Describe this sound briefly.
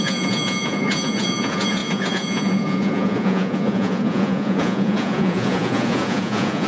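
San Francisco cable car running with a steady rumble and rattle.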